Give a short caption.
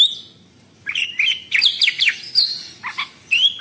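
Small Australian pet parrots chattering together: a dense stream of quick, high chirps and warbling calls, broken by short lulls.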